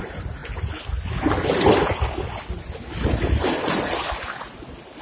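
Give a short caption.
Small waves splashing against shoreline rocks and the legs of a folding chair standing in the shallows.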